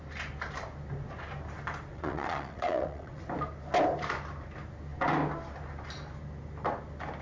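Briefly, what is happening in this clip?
Small objects being handled and set down on a hard surface: a string of irregular knocks and clatters.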